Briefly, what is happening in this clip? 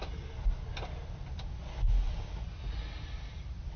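Scattered clicks, knocks and rattles of hands handling small parts and tools.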